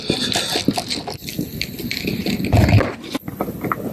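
Handling noise of a phone being set down and propped on a table, with small clicks and rustling as a backpack is rummaged through, and one louder knock about three seconds in.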